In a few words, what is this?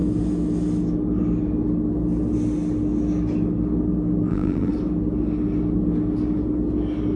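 room hum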